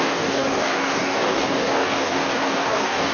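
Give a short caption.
2002 Malibu ski boat's LS1 V8 running at a steady towing speed: a steady engine drone under a broad rush of wind and water spray.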